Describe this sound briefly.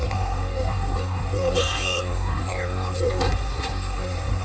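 JCB 3DX backhoe loader's diesel engine running steadily under load, with a steady hydraulic whine that dips slightly in pitch as the backhoe arm digs, swings and dumps soil.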